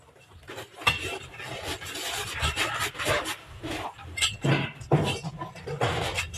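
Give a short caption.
Long steel digging bar being jabbed into gravelly ground: irregular sharp metal strikes and clinks of stones.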